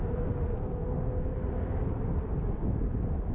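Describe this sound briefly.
Wind rushing over the camera microphone while riding an e-bike, with a steady, slightly wavering whine from the e-bike's motor running at cruising speed.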